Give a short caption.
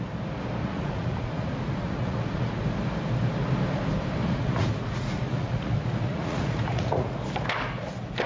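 Steady hiss and low hum of room and recording noise.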